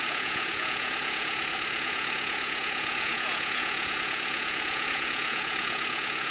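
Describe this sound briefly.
A 4x4 off-road vehicle's engine idling steadily.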